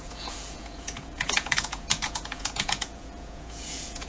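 Typing on a computer keyboard: a quick run of keystrokes lasting about two seconds, then a single keystroke near the end.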